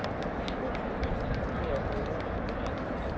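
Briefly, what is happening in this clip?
Steady outdoor background noise with a low rumble, distant voices and faint scattered light ticks.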